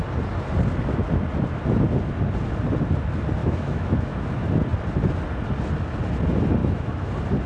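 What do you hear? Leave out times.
Wind buffeting the microphone of a 150 cc motorcycle riding at road speed, a loud, irregular low rumble with the bike's engine and tyre noise underneath.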